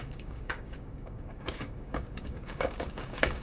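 A sealed Upper Deck Artifacts hockey hobby box being handled and its plastic shrink-wrap pulled off: light scattered rustles and clicks, turning to denser crinkling and tearing of the wrap in the last second.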